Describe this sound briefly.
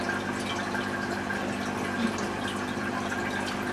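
Aquarium filter running: steady water flow.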